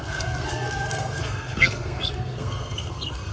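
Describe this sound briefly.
A brood of newly hatched Pekin ducklings peeping, many short high chirps scattered and overlapping, over a steady low hum.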